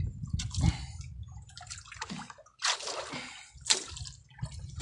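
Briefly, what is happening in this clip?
Water dripping and splashing in short, irregular bursts as a wet fishing line is hauled in hand over hand.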